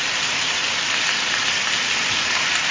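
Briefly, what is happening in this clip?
Meat-wrapped potato rolls sizzling steadily in bubbling sauce and oil in a frying pan.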